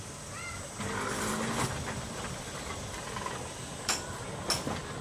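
Open-sided Blackpool & Fleetwood electric tram passing close by, its wheels running on the rails with a steady rumble that gets louder about a second in. Two sharp clicks come near the end.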